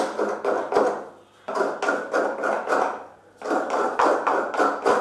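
Coconut being scraped on a hiramana, the traditional stool-mounted serrated coconut scraper: quick repeated scraping strokes in runs of one to two seconds with short breaks between.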